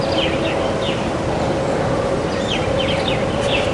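Small birds chirping in short, quick falling notes, a few at a time, over a faint steady hum.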